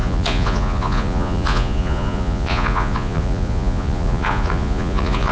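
Computer keyboard typing: separate, irregularly spaced keystroke clicks over a steady low background noise.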